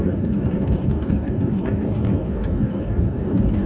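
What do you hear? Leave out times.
Jet airliner cabin noise from a window seat as the plane rolls on the ground: a steady, loud low rumble of engines and wheels, with a faint thin steady whine above it.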